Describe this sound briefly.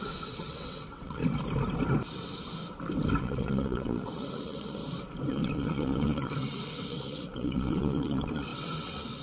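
Scuba regulator breathing heard underwater.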